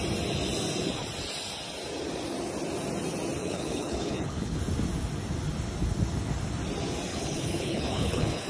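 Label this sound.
wind noise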